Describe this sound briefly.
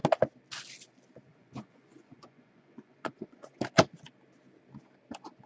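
A cardboard trading-card box being opened and the foil-wrapped card packs inside handled: irregular crinkles, scrapes and taps.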